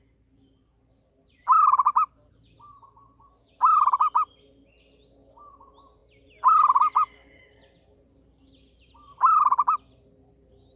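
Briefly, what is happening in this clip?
Zebra dove (merbuk) cooing.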